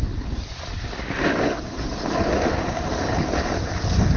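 Wind buffeting the microphone of a skier moving downhill: a low, rushing rumble that gets louder near the end, with the hiss of skis sliding over snow.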